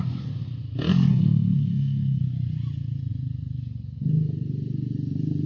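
ATV (quad bike) engine running, with a short loud rush of noise about a second in and a step up in the engine note about four seconds in.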